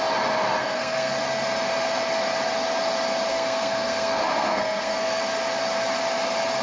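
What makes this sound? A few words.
carpet cleaner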